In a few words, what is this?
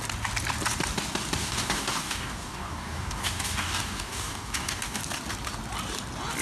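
swan pecking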